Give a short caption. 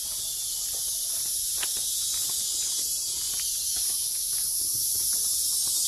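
A steady, high-pitched chorus of insects in summer greenery. Footsteps on paving come through faintly underneath.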